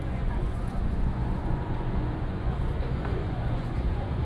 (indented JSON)
{
  "title": "Nantian Rd., East Dist., Chiayi City - Walking through the traditional market",
  "date": "2017-04-18 10:08:00",
  "description": "Walking through the traditional market, Traffic sound, Bird sound, Many motorcycles",
  "latitude": "23.47",
  "longitude": "120.46",
  "altitude": "39",
  "timezone": "Asia/Taipei"
}